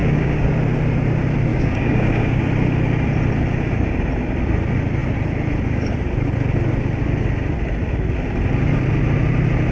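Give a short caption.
Vehicle engine and road noise heard from inside the cabin while driving.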